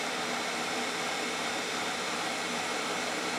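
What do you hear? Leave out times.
Ninja countertop blender running on its mix setting, churning thick pound cake batter: a loud, steady motor hum with a high whine.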